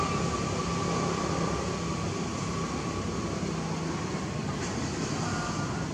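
Steady mechanical hum of a distant motor, with a faint high whine that fades out about two-thirds of the way through.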